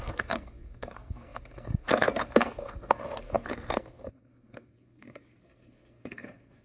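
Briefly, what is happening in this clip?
Hard plastic toy parts being handled: clicks, knocks and rubbing as a figure is pushed into a toy submarine's cabin and a hinged plastic hatch is worked.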